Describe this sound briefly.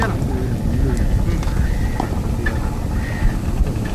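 Distant voices calling, over a steady low rumble, with a few sharp knocks scattered through.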